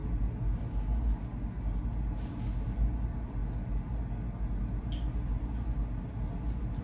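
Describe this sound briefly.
Fine-tooth comb scratching along the scalp to lift dandruff flakes.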